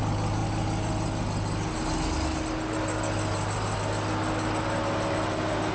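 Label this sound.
car engine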